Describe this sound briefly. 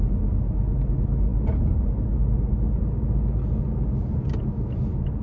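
Car driving, heard from inside the cabin: a steady low rumble of engine and tyre noise.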